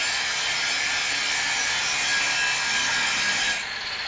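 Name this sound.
angle grinder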